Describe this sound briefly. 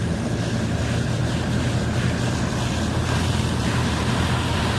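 An engine running steadily at a constant speed: a low, even drone with a hiss over it.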